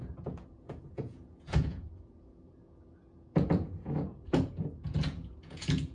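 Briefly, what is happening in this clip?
A large framed painting being lifted and hung on a wall.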